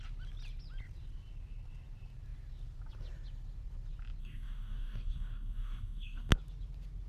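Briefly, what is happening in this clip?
Small birds chirping and calling in short repeated trills over a steady low rumble.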